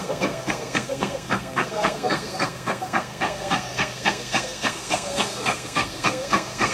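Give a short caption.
GWR Manor class 4-6-0 steam locomotive No. 7820 chuffing with regular exhaust beats over a steady hiss of steam as it approaches with its coaches.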